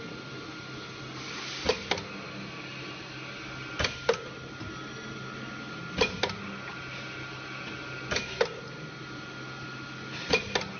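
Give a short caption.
Automatic bottle-filling machine running with a steady hum.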